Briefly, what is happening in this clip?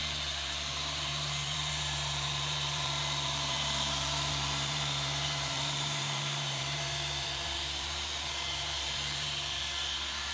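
Rupes Bigfoot random-orbital polisher with a green foam pad running steadily against car paint, a constant motor hum and whir whose tone wavers a little. It is machine-polishing scratched, weathered black paint as one stage of a multi-step paint correction.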